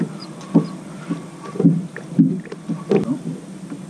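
Small waves slapping against a bass boat's hull in irregular knocks, roughly one a second.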